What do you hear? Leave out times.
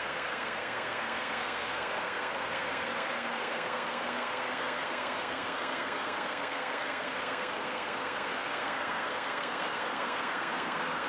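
Road traffic in a city street: a steady hum of vehicle engines, with several vehicles swelling past.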